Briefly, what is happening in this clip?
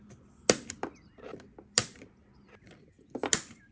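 Watercolour half pans being handled in a metal tin palette, clicking against the tin's metal clips.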